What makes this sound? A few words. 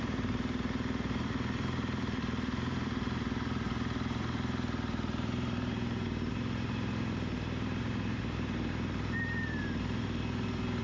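dirt bike engine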